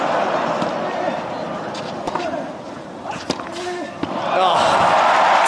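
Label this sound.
tennis crowd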